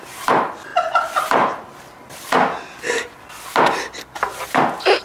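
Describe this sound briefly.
Wooden-backed bristle broom sweeping a hard tiled floor.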